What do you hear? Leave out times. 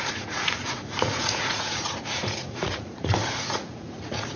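A metal spoon stirring flour into a sticky bread dough in a plastic bowl: irregular soft scraping and rustling, with a few sharp knocks of the spoon against the bowl.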